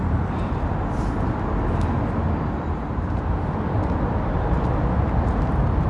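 Steady low rumble of distant road traffic, with no distinct events standing out.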